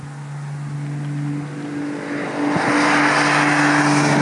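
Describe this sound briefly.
Piper PA-34 Seneca twin-engine piston airplane at takeoff power passing low overhead.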